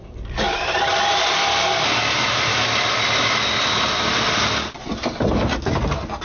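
Corded reciprocating saw running steadily for about four seconds as it cuts through an old radiator, then a few thumps as the cut pieces go into a plastic wheelie bin.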